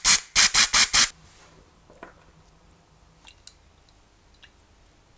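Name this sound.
metal on glass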